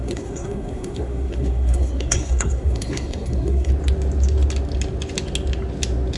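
Fingers crumbling a Maggi bouillon cube: faint, irregular crackling and small ticks, with a low hum underneath from about a second in.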